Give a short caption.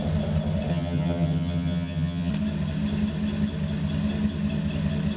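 A 347 cubic-inch Ford small-block V8, a bored-and-stroked 302, idling steadily and evenly. It is heard from behind the car through its dual exhaust.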